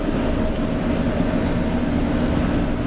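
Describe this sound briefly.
Mercedes-Benz OF 1623 bus's front-mounted diesel engine running steadily under way, a continuous drone that shifts a little in pitch with the road, heard from inside the cabin next to the engine. Tyre and road noise run underneath.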